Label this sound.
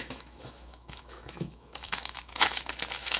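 pack wrapper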